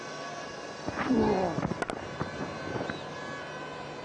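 Cricket ground ambience from the broadcast field microphones: a steady background hum, a short voice calling out just after a second in, and two sharp clicks close together about two seconds in.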